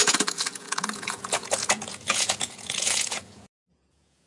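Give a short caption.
Slime being kneaded and squeezed by hand: dense, crunchy crackling and squelching.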